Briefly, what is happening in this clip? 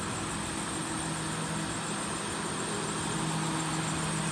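Truck-mounted crane's engine running steadily while the crane holds and swings a hoisted load.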